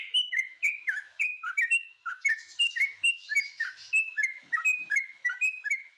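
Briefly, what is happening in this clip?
Yellow-vented bulbul singing a long run of quick chirping notes.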